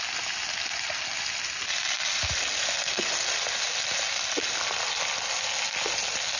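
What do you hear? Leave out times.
Rib-eye steak sizzling in a cast-iron skillet.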